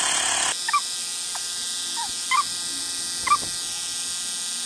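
The buzzing of a Xiaomi Mi portable electric air compressor inflating a bicycle tyre cuts off abruptly under a second in. Over a faint background, about four short, high animal calls follow, each a quick rise and fall in pitch.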